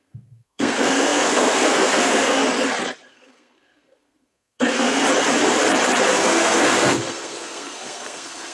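Countertop blender run in short pulses, crushing frozen banana and ice in milk: two bursts of a couple of seconds each with a pause between them, then a drop to a much quieter steady noise near the end.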